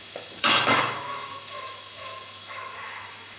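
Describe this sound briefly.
Sliced onions and green chillies sizzling gently in mustard oil in a metal kadai.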